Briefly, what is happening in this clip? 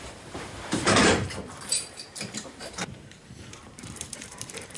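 Clothes and bags rustling as they are handled and rummaged through, in two longer swells, with scattered small knocks and clicks.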